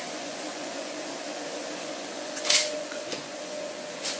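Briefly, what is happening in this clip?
Thick green slime mixture being stirred with a flat stick in a glass bowl: wet squishing, with a few sharp taps of the stick on the glass.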